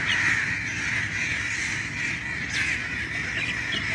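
Crows cawing repeatedly over a steady high-pitched chorus of calling birds.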